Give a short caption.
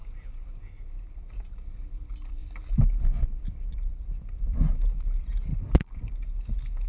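Water sloshing and slapping against the side of a boat hull in repeated surges over a low rumble.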